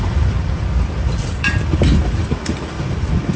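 A few light clinks and taps of eating utensils against dishes, scattered over a steady low background rumble.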